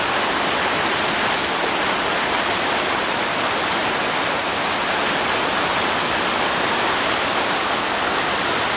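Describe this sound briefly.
A rocky mountain creek pouring over small waterfalls and boulder cascades: a steady, full rush of water.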